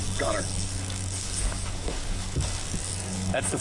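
Bass boat's electric trolling motor humming steadily and low. A short voice sound comes about half a second in, and speech starts near the end.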